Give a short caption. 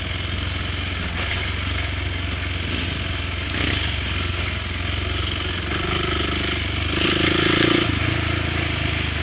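ATV engine running with a steady low drone while riding a rough dirt trail, with the machine rattling over the ground.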